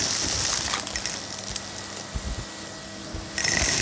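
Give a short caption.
Vacuum cleaner hose, with no tool fitted, sucking up a heap of fluff mixed with confetti, sequins and small hard bits: a suction hiss with crackles and clicks as the hard pieces rattle into the hose.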